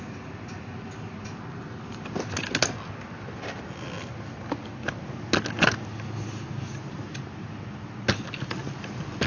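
A kitten's paws and claws tapping and clicking on plastic litter trays as it walks over them, in a few short clusters of light clicks over a faint steady background hum.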